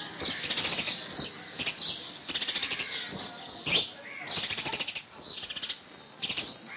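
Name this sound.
bird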